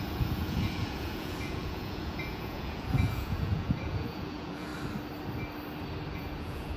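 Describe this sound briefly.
Amtrak Capitol Corridor train pulling away from the station, pushed by its Siemens SC-44 Charger diesel-electric locomotive.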